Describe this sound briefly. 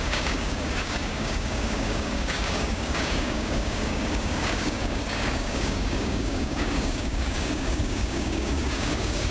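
Freight train rolling past with a steady low rumble. Autorack cars clack rhythmically over the rail joints.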